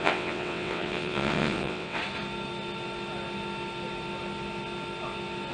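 Steady hum and whine of aircraft machinery heard inside a C-17's cargo hold, with a higher whining tone joining about one and a half seconds in. A couple of sharp knocks sound near the start.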